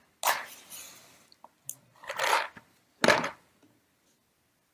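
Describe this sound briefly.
Matches being struck on the side of a matchbox to light a candle.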